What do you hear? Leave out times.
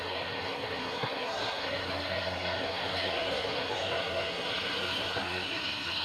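Nagoya subway 3050 series train arriving at an underground station: a rumble that grows as it comes out of the tunnel, with its inverter motor whine falling in pitch as it slows.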